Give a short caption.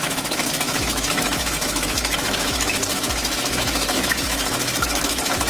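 Homemade water-turbine generator running: a steady mechanical whir from the spinning washing-machine motor, mixed with water splashing down through the plastic bottles onto the turbine.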